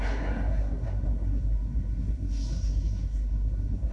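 A woman in labour breathing through a uterine contraction: a long breath out at the start and another breath about two and a half seconds in, over a steady low hum.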